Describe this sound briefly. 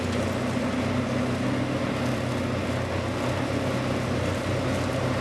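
Long-reach demolition excavator's diesel engine running steadily under working load, a constant low drone. A few sharp knocks and clatters of concrete debris break through it.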